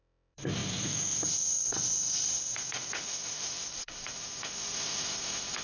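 Steady hiss of background noise, strongest in the high range, with several sharp clicks scattered through it. It starts about half a second in, after a near-silent gap broken by two short ticks.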